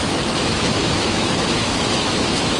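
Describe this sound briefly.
Steady rain falling, a continuous even hiss with a few light ticks of drops.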